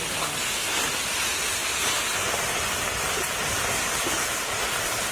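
Tamarind beetles roasting in a wok over an open fire, giving a steady sizzling hiss.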